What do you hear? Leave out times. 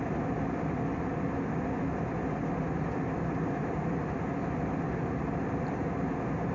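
Steady cabin noise inside an Airbus A320 airliner at altitude: the drone of the jet engines and the rush of air past the fuselage, with a low steady hum.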